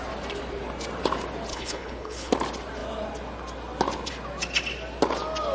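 Sharp single taps of a tennis ball bounced on the hard court between points, irregularly spaced about a second apart, over a low steady arena hum and faint crowd voices.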